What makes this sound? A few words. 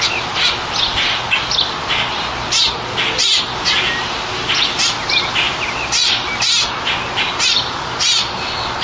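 blackbird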